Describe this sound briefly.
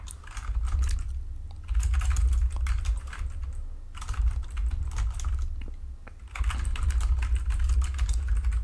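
Typing on a computer keyboard: rapid runs of keystrokes in several bursts separated by short pauses, each burst with a low thud under the clicks.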